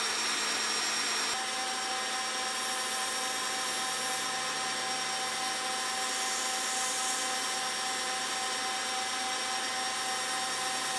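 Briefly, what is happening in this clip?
Old geared metal lathe running at speed with a steady gear whine, turning a copper bar.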